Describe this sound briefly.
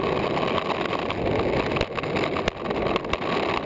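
Longboard wheels rolling fast over asphalt, picked up by a camera mounted on the board's deck: a steady rolling rumble and hiss, with many small clicks from the rough road surface and seams.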